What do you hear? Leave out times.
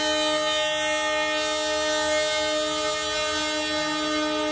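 Bangladesh Railway diesel locomotive sounding a long, steady multi-note horn as it approaches, over the low rumble of its engine.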